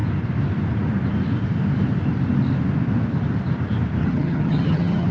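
A steady low engine rumble with a low hum in it, growing slightly stronger near the end.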